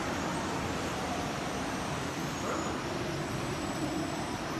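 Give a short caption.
Surf churning and breaking among the rocks inside a sea cave, a steady reverberant roar, with a few faint calls from the Steller sea lions hauled out there rising over it now and then.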